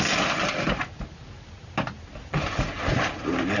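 Knife cutting open a cardboard shipping box: a rasping scrape through the first second, a sharp click about two seconds in, then cardboard and packing paper rustling as the box is opened.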